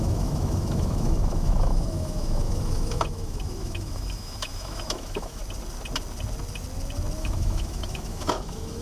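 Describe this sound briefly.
Car driving, heard from inside the cabin.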